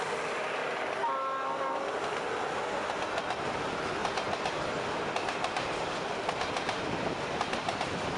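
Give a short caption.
Diesel-hauled container freight train passing close by.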